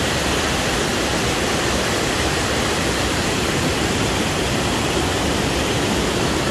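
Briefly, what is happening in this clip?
Whitewater of a rocky mountain stream rushing over boulders below a waterfall: a loud, steady rush of water close by.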